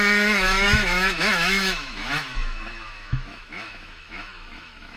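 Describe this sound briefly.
KTM motocross bike engine being revved hard.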